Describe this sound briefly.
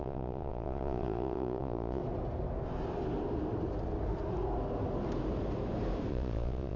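Boat engine running underway, with wind buffeting the microphone.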